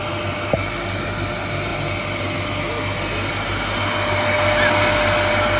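Canister vacuum cleaner running with a steady hum and hiss. A single sharp click comes about a second in.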